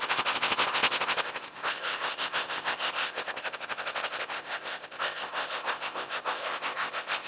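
A bristle brush scrubbing an Air Jordan 7 Retro insole in rapid back-and-forth strokes, with a brief pause about a second in.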